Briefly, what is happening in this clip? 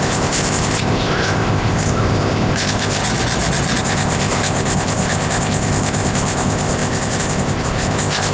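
Graphite pencil shading on drawing paper: faint, scratchy strokes that come in spells, stopping and starting.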